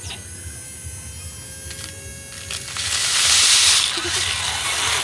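Gravel and soil sliding and pouring out of a tipping RC dump truck bed: a hissing, crunching slide that swells about three seconds in and fades near the end. Under it runs the steady buzz of the truck's small electric tipper motor raising the bed.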